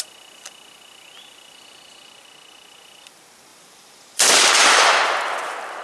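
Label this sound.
rifle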